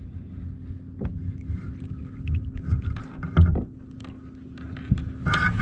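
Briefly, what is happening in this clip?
Knocks and scrapes on a plastic fishing kayak as small snapper are handled and put back over the side.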